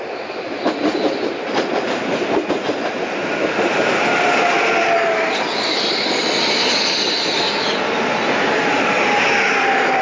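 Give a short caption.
PESA Elf EN76 electric multiple unit passing.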